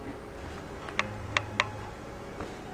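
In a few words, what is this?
clicks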